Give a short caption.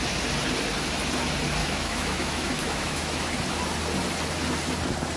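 Steady rain falling: an even, unbroken hiss of rain.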